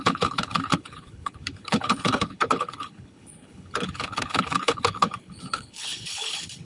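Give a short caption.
Light clicking and clinking of small hard items such as utensils and glassware being handled while drinks are made.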